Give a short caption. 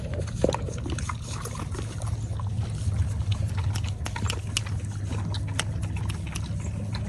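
Donkey feeding at the ground close by, with chewing and snuffling sounds.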